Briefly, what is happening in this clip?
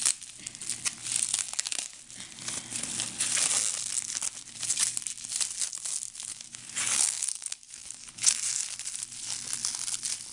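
Plastic bubble wrap being pulled open and crumpled by hand: a continuous, irregular crinkling and crackling with a couple of short lulls.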